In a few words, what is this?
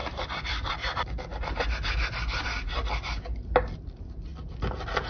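knife cutting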